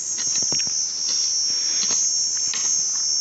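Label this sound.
insect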